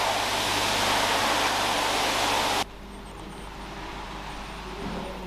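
Loud, steady machine noise with a low hum, cutting off suddenly about two and a half seconds in and leaving a quieter steady hum.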